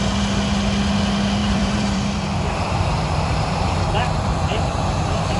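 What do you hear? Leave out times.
Steady engine noise on an airport apron.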